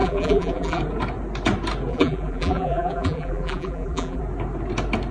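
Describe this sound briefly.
Irregular light clicks and rattles of a screwdriver and screw being worked on the plastic and metal frame of a Canon LBP 6000 laser printer's fuser unit as its last screw comes out, over a low steady hum.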